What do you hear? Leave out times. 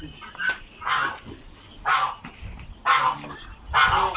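Domestic poultry calling.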